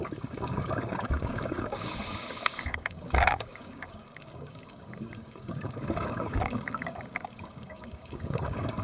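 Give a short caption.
Scuba diver's regulator breathing heard through an underwater camera.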